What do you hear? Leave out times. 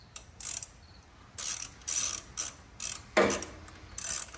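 Ratchet wrench clicking in short, uneven strokes as the distributor clamp nut is tightened.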